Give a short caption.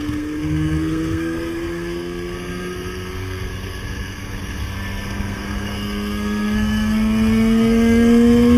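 Motorcycle engine running under way, with wind rushing over the mic.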